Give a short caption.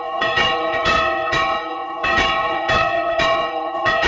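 Several monastery church bells of different pitches, rung by hand with ropes.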